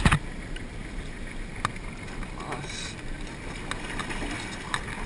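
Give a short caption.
Knocks and thumps of gear and bodies against a small open fishing boat.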